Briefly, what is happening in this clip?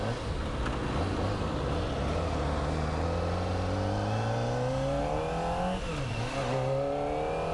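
Kawasaki ZX-25R's inline-four engine through its stock exhaust, under way.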